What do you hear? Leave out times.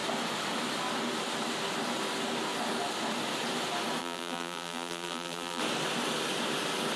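Aulto three-brush floor scrubber running on a concrete floor: a steady electric-motor hum under the hiss of the brushes scrubbing.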